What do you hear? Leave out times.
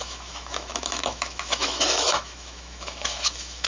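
Cardboard mailer box being opened by hand: scattered scraping and rubbing of cardboard as the taped lid is slit and worked open.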